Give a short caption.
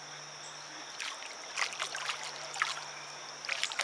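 A hooked catfish thrashing at the water's surface.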